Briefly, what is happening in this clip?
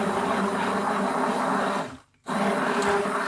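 Stick blender running in a bowl of thick cold-process soap batter, mixing in colour with a steady whir.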